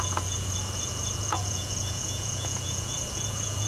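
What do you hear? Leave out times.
Crickets trilling steadily at two high pitches, the higher one pulsing evenly, over a low steady hum.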